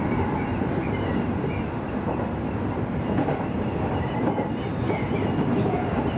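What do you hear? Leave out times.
JR 209 series electric commuter train running along the track, heard from inside the leading car: a steady, loud rumble of wheels on rail.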